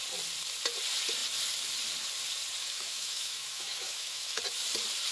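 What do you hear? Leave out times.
Eel pieces frying in hot oil in a metal wok, with a steady sizzle.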